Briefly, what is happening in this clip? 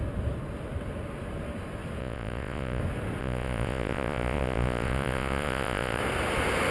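Wind buffeting the microphone during a bike ride along a highway, with cars passing.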